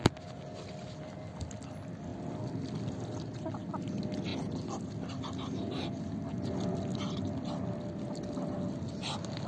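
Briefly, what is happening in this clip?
Hens and Muscovy ducks feeding together, with quick pecks at the ground and low clucking.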